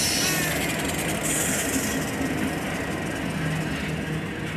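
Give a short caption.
Street traffic noise: a steady vehicle hum.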